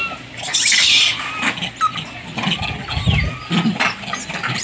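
Monkeys trapped in a wire-mesh cage calling: harsh high screeches, loudest about a second in, mixed with many short gliding squeaks.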